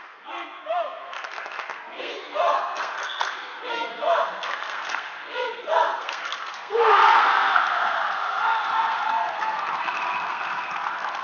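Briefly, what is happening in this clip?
Floorball play echoing in a sports hall: sharp clacks of sticks and the plastic ball.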